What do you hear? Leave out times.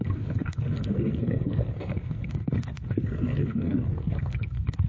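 Underwater water noise: steady sloshing and gurgling of water around a camera filming on a shallow reef.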